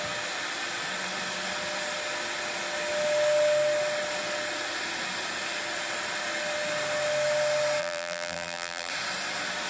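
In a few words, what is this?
CNC router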